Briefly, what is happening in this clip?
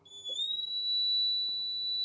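A few light clicks.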